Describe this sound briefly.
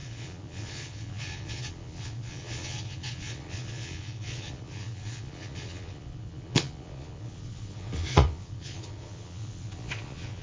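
Teal gym chalk blocks crunching and crumbling as a hand squeezes them into powder.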